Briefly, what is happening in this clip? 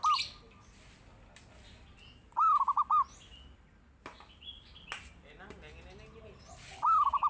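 Zebra dove (perkutut) singing.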